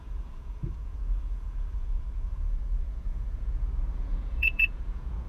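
Mobileye 630 warning unit giving two quick, high beeps about three-quarters of the way in: its forward collision warning, set off by getting too close to the car ahead. Under it is a steady low rumble inside the Nissan Leaf's cabin.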